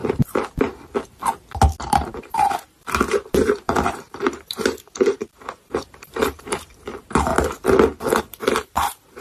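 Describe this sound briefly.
Close-miked biting and chewing of chalk.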